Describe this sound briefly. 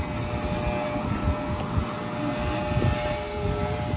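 Corded electric dog clippers running with a steady buzz while being worked through a long, shaggy coat.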